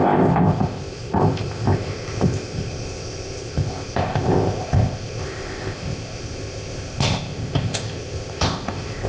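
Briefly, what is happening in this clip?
Handling noise as a heavy rubber-jacketed cable is uncoiled and pulled out of a hard plastic equipment case: irregular scrapes and rustles with sharp knocks and clicks against the case.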